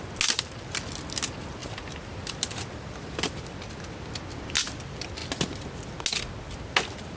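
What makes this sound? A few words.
chopping wood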